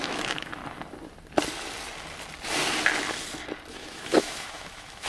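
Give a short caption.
Wet sponges squeezed by hand in a basin of soapy laundry-detergent water.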